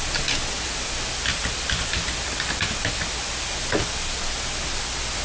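Typing on a computer keyboard: faint, irregular key clicks as a terminal command is entered.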